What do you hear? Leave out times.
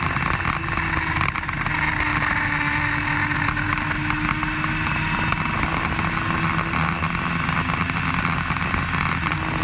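Open-wheel race car's engine running hard at high revs, heard from on board the car.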